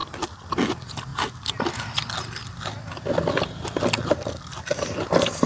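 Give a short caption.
Chewing of crunchy food, crispy pork rinds and green papaya salad, close to the microphone: irregular crisp crunches throughout.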